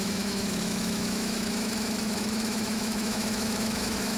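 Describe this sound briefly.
FPV quadcopter's brushless motors and propellers, heard from its onboard camera.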